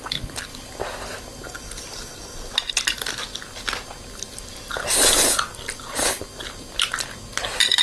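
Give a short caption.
Close-up eating sounds: chewing and biting on fried chicken feet and instant noodles, with chopsticks clicking against china plates and scattered short clicks throughout.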